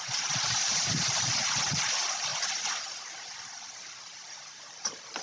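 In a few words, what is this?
wind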